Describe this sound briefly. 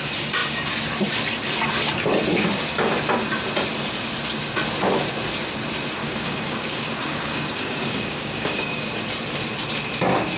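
Garlic fried rice frying in a metal pan on a stove. A steady sizzle runs under a metal utensil stirring, scraping and knocking against the pan at irregular intervals.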